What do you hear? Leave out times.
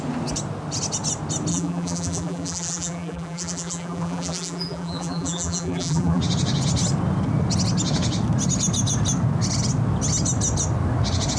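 Great tit nestlings begging inside a nest box: continuous rapid, high-pitched chirping that is signalling for food.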